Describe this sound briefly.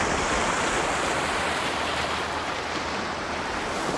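Sea waves breaking and washing up the shore.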